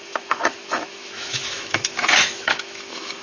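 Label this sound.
handling noise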